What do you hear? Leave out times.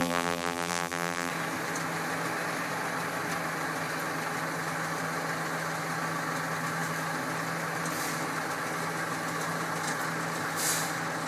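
Articulated dump truck's diesel engine heard from inside the cab.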